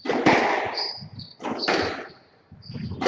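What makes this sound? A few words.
squash ball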